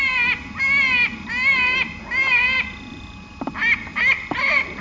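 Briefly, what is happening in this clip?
Predator call sounding a repeated wailing distress cry.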